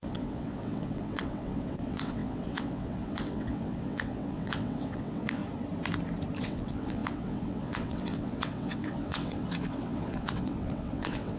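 Buttons on handheld 433 MHz four-button key fob remotes clicking as they are pressed, sharp single clicks at an uneven pace of about one or two a second, over a steady low hum.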